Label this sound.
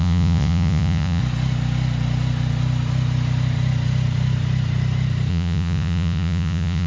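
motorcycle engine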